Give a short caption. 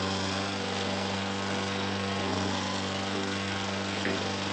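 Detroit Diesel 4-71 two-stroke diesel of a Dynahoe 200-4 backhoe running steadily while the backhoe digs.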